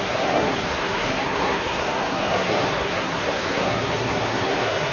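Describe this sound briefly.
Steady rush of the Oirase mountain stream, water running over rocks in an even, unbroken hiss.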